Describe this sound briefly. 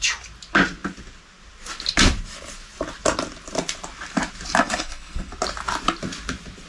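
A puppy mouthing and pushing a small plastic tub on a jute mat: irregular plastic clicks and knocks.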